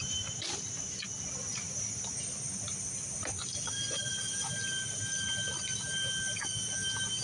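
Steady high-pitched drone of forest insects, with a thin whistling tone held from about three and a half seconds in until just before the end. A few sharp clicks of a metal fork against the leaf plate as he eats.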